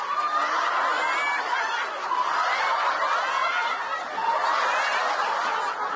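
A group of people laughing together in a laughter yoga exercise: many voices overlapping in continuous, deliberate group laughter.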